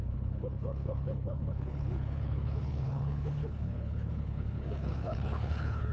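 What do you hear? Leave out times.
Motorcycle engine running at a steady, low speed heard from on the bike, with no revving. Faint voices and short calls are heard over it.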